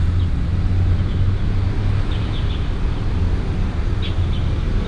仁德公園, Zhongli Dist., Taoyuan City - in the Park
in the Park, Birds sound, Traffic sound, Binaural recordings, Sony PCM D100+ Soundman OKM II
Taoyuan City, Taiwan, 29 November, 08:20